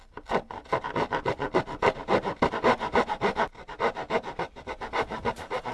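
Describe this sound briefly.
Fine-toothed hobby razor saw cutting through the hardwood spar and balsa at a model airplane's wingtip, with quick, steady back-and-forth strokes.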